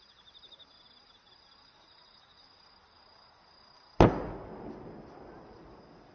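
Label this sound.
firework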